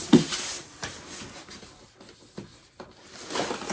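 Small cardboard boxes and yarn being handled and set down on a tabletop: two sharp knocks at the start, then rustling and light knocks, with a denser run of bumps near the end.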